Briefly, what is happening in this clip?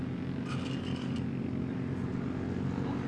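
Air-cooled Suzuki classic racing superbike engine running steadily at idle through its open race exhaust, with the bike on its paddock stand.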